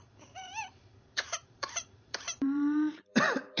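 A whooping cough (pertussis) patient coughing in a run of sharp, separate bursts, with a short wavering whimper about half a second in and a held, pitched sound lasting about half a second near the middle, then more coughing toward the end.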